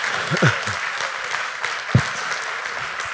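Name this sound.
applause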